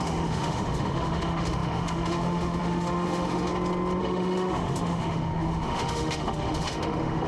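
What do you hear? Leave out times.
Rally car engine heard from inside the cabin, pulling hard along a gravel stage.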